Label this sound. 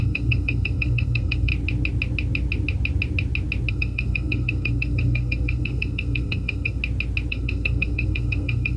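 watch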